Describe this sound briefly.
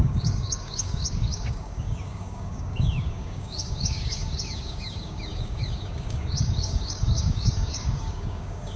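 A small songbird singing a fast trill of high notes.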